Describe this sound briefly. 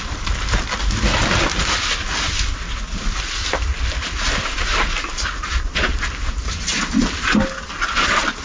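A large printed floor sheet rustling and crinkling as it is folded and carried, with many small crackles.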